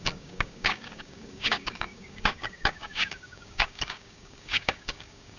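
A run of irregular sharp clicks and knocks, two or three a second, with a faint slowly falling tone near the middle.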